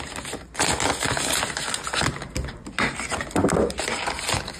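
Polymer banknotes and a clear plastic binder envelope crinkling and rustling as cash is tucked into the sleeve, in short irregular crackles with a sharp click about three seconds in.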